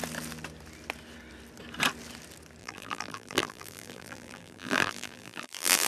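Footsteps crunching through dry fallen leaves, with small twigs cracking underfoot, at an uneven pace of roughly one step every second or so. The sound drops out briefly near the end.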